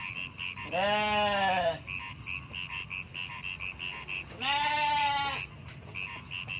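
Sheep in a moving flock bleating, two long bleats about four seconds apart, each about a second long. Under them, frogs croak steadily, about three short high calls a second.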